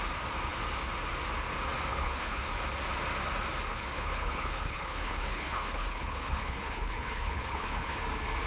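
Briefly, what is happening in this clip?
Airbus AS350 B3e helicopter with its Arriel 2D turboshaft and rotor running steadily in flight: a loud, continuous noise with deep rumble and a few held tones, unchanging throughout.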